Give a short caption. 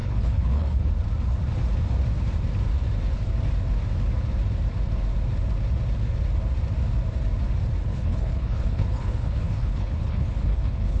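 Cab noise of a Class 187 (Bombardier TRAXX) electric locomotive on the move.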